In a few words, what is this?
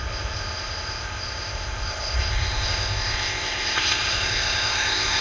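insect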